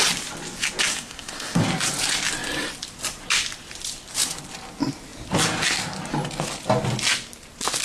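Baking paper crinkling and rustling in short, uneven bursts as a smoked brisket is handled on it.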